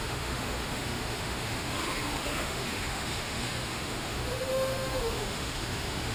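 Steady background hiss of open-air ambience with faint distant voices; a short call that rises and falls is heard about four and a half seconds in.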